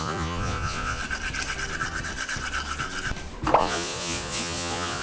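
Manual toothbrush scrubbing teeth, a scratchy, rhythmic brushing. About three seconds in, a tap runs as the toothbrush is rinsed under it, after a short swooping tone.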